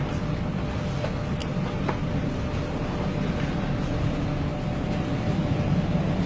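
Steady low rumbling roar of storm wind and heavy seas around a container ship as its bow ploughs through big breaking waves, with a few faint ticks.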